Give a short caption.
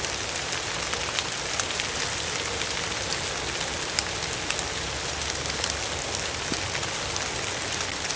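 Steady rain: a constant hiss with many scattered sharp ticks of single drops.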